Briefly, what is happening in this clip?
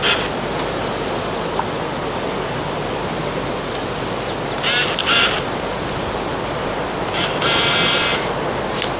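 A compact film camera being handled and fired.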